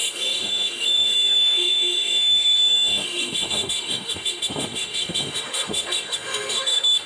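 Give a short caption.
Many car horns honking as a motorcade of cars drives past.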